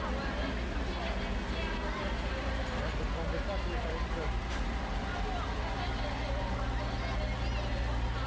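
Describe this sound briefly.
Crowd chatter over a steady low engine rumble from parade vehicles.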